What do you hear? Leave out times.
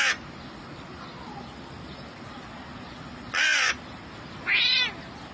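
A crow cawing.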